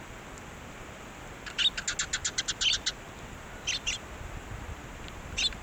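Eurasian tree sparrows chirping: a quick run of about ten short chirps starting about two seconds in, then two more chirps, and a single one near the end.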